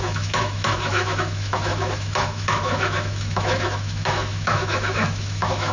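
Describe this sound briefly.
Metal slotted spatula scraping and clacking against a nonstick wok while stir-frying noodles with shrimp and egg, over a steady sizzle.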